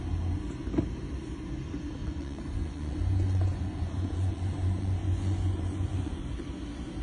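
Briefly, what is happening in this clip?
OceanGate Titan submersible's onboard machinery running, a steady low drone heard inside the cabin.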